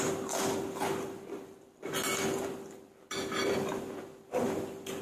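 Close-miked crunchy chewing of raw fresh vegetables: a quick run of crunches, then slower single ones, mixed with chopsticks clicking against a ceramic bowl.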